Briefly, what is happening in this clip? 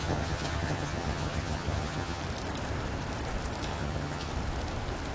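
Steady rain falling on pavement and lawn.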